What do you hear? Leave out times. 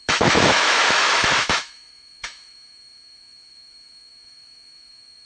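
Three bursts of rushing static-like noise on an aircraft's headset intercom and radio audio feed, each cutting in abruptly and fading out.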